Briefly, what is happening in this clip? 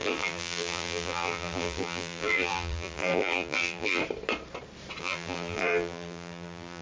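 Metal cooking utensil clanking against a cooking pan while mee goreng mamak is being cooked: two quick runs of ringing strikes.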